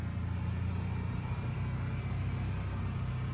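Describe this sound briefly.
Kawasaki Mule side-by-side's engine running with a steady low drone as the vehicle drives along.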